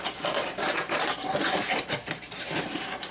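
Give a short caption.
Thin protective plastic film being peeled off a cordless phone's base and handset and crinkled in the hand, in irregular stretches of crackly rustling with short pauses between.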